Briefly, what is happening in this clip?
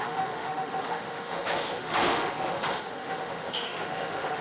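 A metal lathe runs with a steady mechanical hum.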